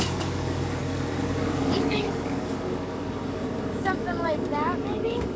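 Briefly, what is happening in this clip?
An engine runs steadily.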